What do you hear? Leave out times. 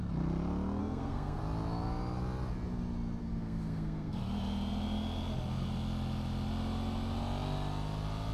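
KTM 790 Duke's parallel-twin engine with an aftermarket Arrow exhaust, running at low revs.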